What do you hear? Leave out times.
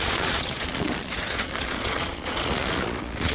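Plastic bag crinkling and cardboard rustling as plastic-wrapped leather hides are pulled out of a long shipping box.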